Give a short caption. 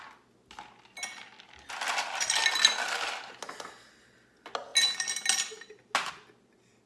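Ice cubes dropped into drinking glasses, clattering and clinking in three bursts.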